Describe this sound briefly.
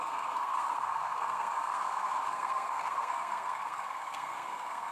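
Sound-equipped HO model of an SNCF CC 65500-series diesel locomotive running with a few freight wagons.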